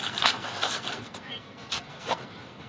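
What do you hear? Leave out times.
Small hand brush scraped in rapid, repeated strokes across a tufted rug's yarn pile, raking out loose fibres.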